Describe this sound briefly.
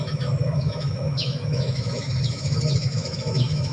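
Eurasian tree sparrows chirping in many short, repeated calls over a steady low background rumble.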